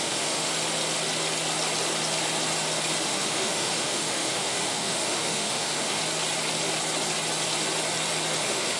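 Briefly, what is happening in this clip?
Kitchen tap running steadily into a sink, a continuous rush of water with a steady low hum underneath.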